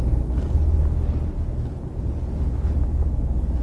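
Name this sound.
rumble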